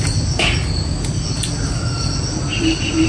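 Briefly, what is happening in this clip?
Crickets chirping steadily and faintly, with a few sharp clicks.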